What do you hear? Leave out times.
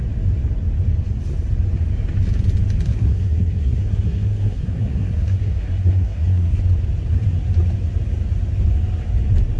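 Steady low rumble of a car driving slowly, heard from inside the cabin: engine and tyre noise, with a couple of faint knocks.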